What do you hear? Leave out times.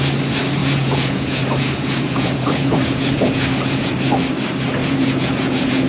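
Steady low hum of a bass boat's electric trolling motor under a faint, rough rubbing noise, with a few soft ticks.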